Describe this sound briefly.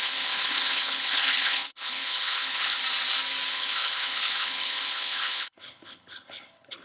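Handheld rotary power sander with a foam-backed disc grinding against wood: a loud, steady hiss over a motor whine, broken by several abrupt cuts.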